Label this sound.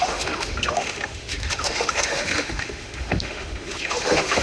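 kayak paddle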